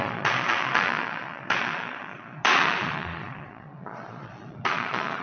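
Chalk writing on a blackboard: several sharp taps and scratchy strokes, each starting suddenly and fading away.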